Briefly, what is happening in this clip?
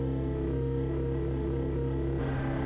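Small tiller outboard motor running steadily at speed, pushing an aluminium dinghy along.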